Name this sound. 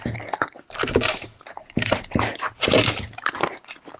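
dog chewing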